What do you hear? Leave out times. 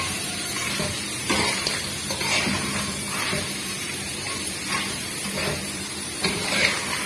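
Strips of cassava frying in oil in a wok, a light steady sizzle.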